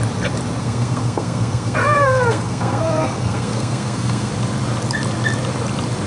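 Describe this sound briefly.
Two short whining cries from a Boxer dog, the first falling in pitch, over a steady low hum.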